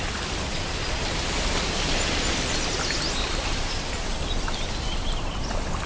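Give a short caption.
Lakeshore ambience: small waves lapping, with wind rumbling on the microphone and a few short high chirps.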